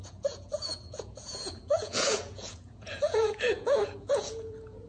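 Maltese dog, just after cruciate ligament surgery, whimpering: a string of short, wavering whines that end in one held whine near the end. A short breathy noise comes about one and a half seconds in.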